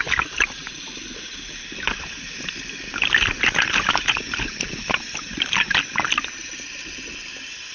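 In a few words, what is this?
diver bubbles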